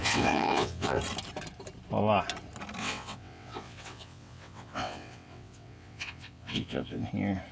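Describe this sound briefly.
Light metal clinks and knocks as an aftermarket exhaust downpipe is held up and worked onto its flange studs under the car.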